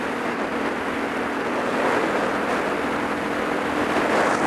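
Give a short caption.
Supermoto motorcycle engine running on the move, its pitch stepping up and down with the throttle, under heavy wind noise on the microphone.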